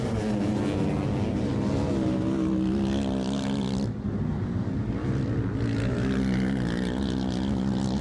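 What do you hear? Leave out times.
Several racing sidecar-motocross outfits' engines running hard on a dirt track, the pitch rising and falling as they rev and shift, with overlapping engines.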